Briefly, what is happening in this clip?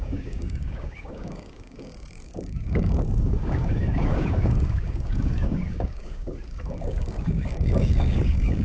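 Wind buffeting the microphone and small waves slapping against the hull of a small boat, with irregular knocks and rustles of handling throughout.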